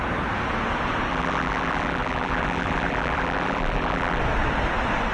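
Boeing 777-300ER's GE90 jet engines running at taxi idle: a steady jet rush with a low rumble underneath, and a few brief louder bumps a little past the middle.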